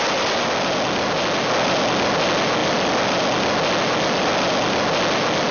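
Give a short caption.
Fighter jet engine.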